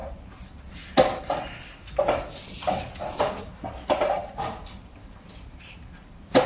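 Irregular short knocks and clicks, like draughts pieces being set down and game clocks being pressed at nearby boards, with a sharper knock about half a second in and another near the end.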